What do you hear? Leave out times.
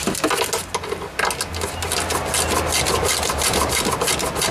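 Ratchet wrench clicking as a bolt on the engine cover is loosened.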